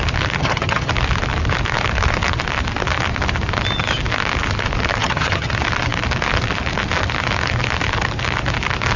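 Light rain falling, with many close raindrops ticking sharply in quick succession over a steady hiss; the close ticking thins out near the end.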